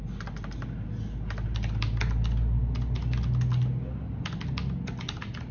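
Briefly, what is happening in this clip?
Fast continuous typing on a Qwerkywriter typewriter-style mechanical keyboard: a dense, unbroken stream of key clicks.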